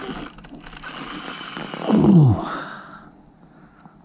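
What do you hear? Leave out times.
Handling and rustling noise as an angler plays a hooked barbel close in to the bank.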